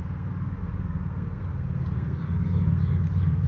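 A low engine rumble, steady in pitch and growing louder, with a small bird giving a quick series of short falling chirps in the second half.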